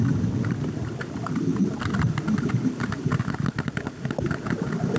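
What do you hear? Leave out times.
Sea water sloshing and gurgling around a waterproof camera held at the surface on a landing-net pole. It is low and muffled.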